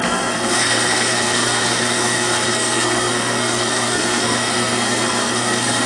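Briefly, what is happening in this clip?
Bench drill press motor running steadily with an even hum while holes are drilled into a small block of wood.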